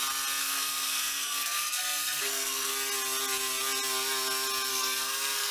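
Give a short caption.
Corded electric jigsaw cutting a curve through a softwood board: a steady motor whine with blade rattle.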